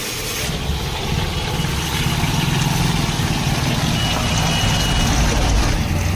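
Steady low engine rumble, like idling vehicles, with a single high beep lasting about a second a little past halfway.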